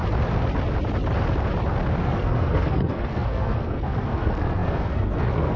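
Wind buffeting the microphone over a 2015 Yamaha FZ6R's inline-four engine running steadily while the motorcycle is ridden at speed. The sound drops briefly near the end.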